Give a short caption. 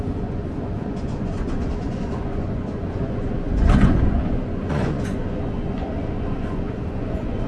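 Seibu Shinjuku Line electric commuter train standing at a station platform: a steady low rumble with a faint steady hum from the train.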